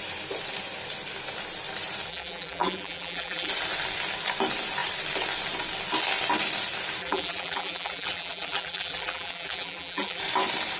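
Chopped garlic sizzling in hot mustard oil in a kadai, with a steady hiss. A perforated steel spoon stirring it clinks against the pan several times.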